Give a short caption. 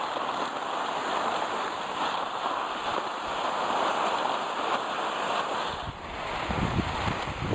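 Steady hiss of skis and a dog-drawn pulk sliding over packed snow.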